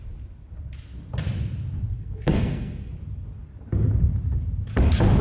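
Kendo fencers in close exchange: bare feet stamping on the wooden floor and bamboo shinai striking armour. These come as a series of sharp thuds about a second apart, and the loudest are near the end.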